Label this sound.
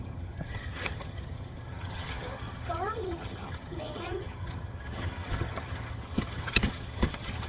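children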